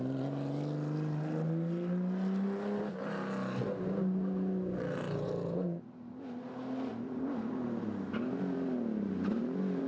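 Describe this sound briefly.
Historic rally cars driven hard on a tarmac stage, one after another: a Porsche 911's air-cooled flat-six.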